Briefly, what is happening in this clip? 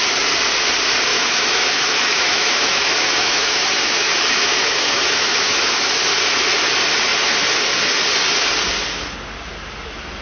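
Steam locomotive letting off steam in a loud, steady hiss.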